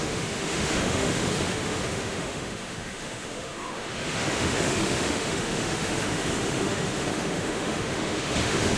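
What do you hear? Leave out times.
Sea waves breaking and washing up a beach.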